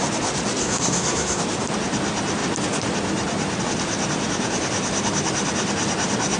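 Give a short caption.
Colour pencil shading on paper: a steady, faint scratching. Several sharp clicks come at intervals.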